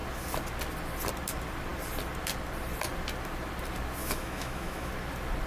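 Tarot cards being handled and drawn: a handful of short, sharp card snaps and taps at irregular intervals, over a faint low hum.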